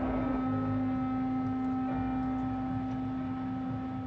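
Marching band holding one long, steady chord of a few sustained notes, with a strong low note at the bottom.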